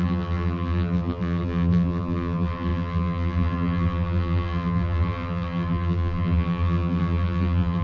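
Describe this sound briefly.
Claas 95E rubber-tracked tractor's engine running steadily under load while it pulls a nine-furrow plough, with a steady high whine over the low engine drone.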